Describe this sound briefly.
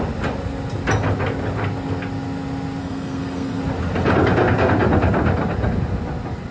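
Used Volvo EC210 crawler excavator working its boom, arm and bucket. The diesel engine runs throughout and its note swells under load.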